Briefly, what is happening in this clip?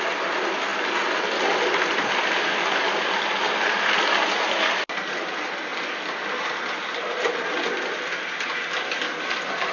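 Model trains running on a layout's track, a steady rolling wheel-and-motor noise with little deep bass.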